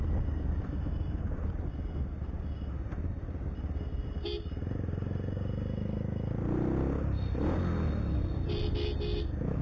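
Single-cylinder engine of a Pulsar motorcycle rebuilt to 220 spec, running with an SC Project aftermarket exhaust while riding. A vehicle horn beeps in short bursts about four and a half seconds in and again near the end.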